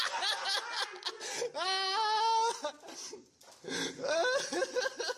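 Loud laughter in quick pulses, with a drawn-out high, wavering cry in the middle, then more laughing.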